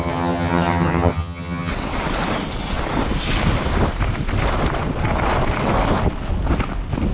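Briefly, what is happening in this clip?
Wind rushing over a body-worn action camera's microphone while skiing downhill, mixed with skis scraping and hissing over packed snow.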